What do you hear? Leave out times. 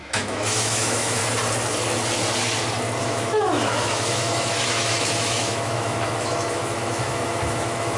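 A handheld shower sprays water onto a West Highland White Terrier and the shower tray.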